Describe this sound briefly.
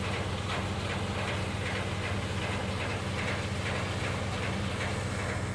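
SKumar model 777 multicrop thresher running.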